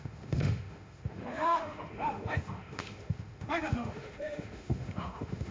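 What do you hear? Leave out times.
A football being kicked and bouncing on an artificial-turf pitch, heard as a string of sharp thuds.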